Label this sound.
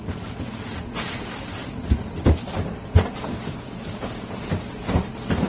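kitchen tap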